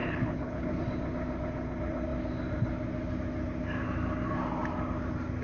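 Maruti Gypsy safari jeep's engine running with a steady, even hum as the vehicle holds back at low speed.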